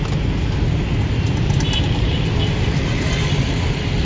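Steady low rumble of street traffic, with engines of passing vehicles running.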